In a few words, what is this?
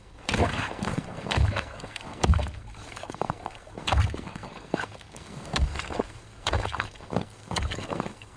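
ice chisel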